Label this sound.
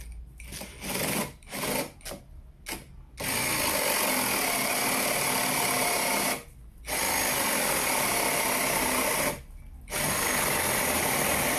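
cordless drill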